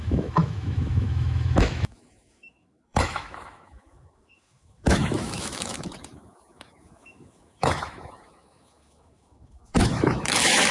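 Firework shots launched one after another from a tube mounted on a homemade tracked robot: five sharp bangs a couple of seconds apart, each trailing off in a fizzing hiss, with a longer, louder hiss near the end. A steady low hum under the first shot stops just after it.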